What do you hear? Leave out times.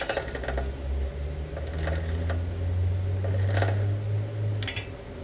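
Rear wheel of an AJS JS125 motorcycle turned by hand on its stand.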